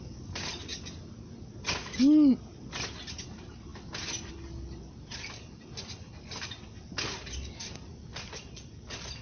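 Plastic toy animal figurine tapped and scuffed on gravelly pavement, a scattered string of short clicks. A short rising-and-falling hum from a person's voice about two seconds in, the loudest sound.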